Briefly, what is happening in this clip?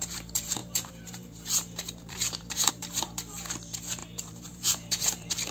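A deck of oracle cards shuffled by hand, passed in small packets from one hand to the other.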